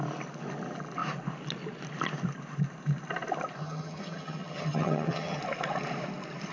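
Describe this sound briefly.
Underwater ambience heard through a submerged camera: irregular crackling clicks and bubbling.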